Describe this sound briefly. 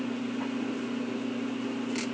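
Steady low mechanical hum, with about a dozen scattered light clicks and taps from puppies moving and playing in a wire crate.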